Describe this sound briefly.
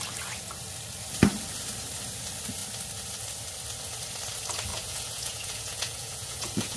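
Pork belly pieces cooking in a pot with a soft, even sizzle, broken by a couple of sharp clicks.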